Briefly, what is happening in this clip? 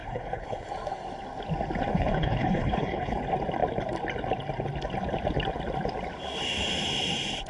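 Scuba diver breathing through a regulator underwater.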